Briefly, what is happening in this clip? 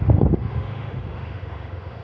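A vehicle engine running steadily at low revs, with a few louder low thumps.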